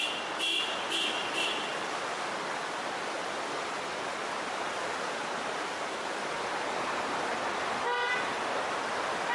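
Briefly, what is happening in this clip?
Car horns sounding at a blind, narrow corner as warning.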